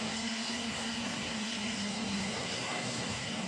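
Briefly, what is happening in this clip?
Hyundai Porter 2 truck's diesel engine revved hard and held at high revs, heard at the tailpipe as a loud, steady exhaust rush.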